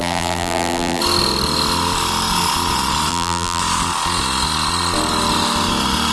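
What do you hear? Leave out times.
Scroll saw running steadily, its blade cutting through oak or ash hardwood along a pattern line.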